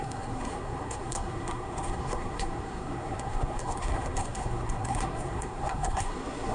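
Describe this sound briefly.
Steel rake scraping and clicking over the pins of a double-sided cam lock held under tension, in quick, irregular runs of small metallic clicks.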